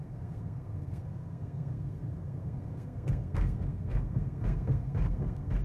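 Michelin Energy XM2+ tyres on a small car rolling at about 40 km/h with a steady low rumble. From a little past halfway comes a run of short thumps, about three a second, as the tyres cross thick raised painted road lines.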